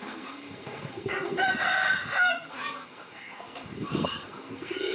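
A rooster crows once about a second in, for a little over a second. Domestic pigeons coo low before and after the crow.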